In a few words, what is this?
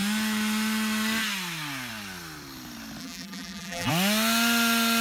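chainsaw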